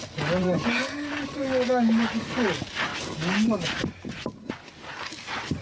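A voice in long, wavering held notes, without clear words. Under it is the scraping of a rocking stone grinder crushing sprouted maize (guiñapo) on a stone batán, with a few sharp knocks about four seconds in.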